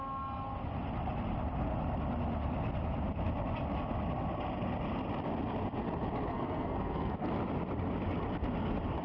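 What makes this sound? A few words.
train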